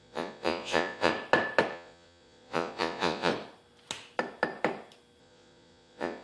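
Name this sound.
rapping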